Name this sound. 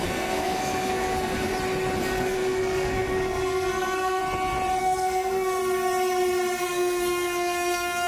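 train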